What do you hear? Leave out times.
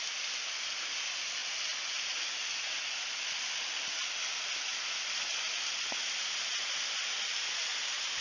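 Waterfall rushing with a steady hiss that grows gradually louder as it is approached.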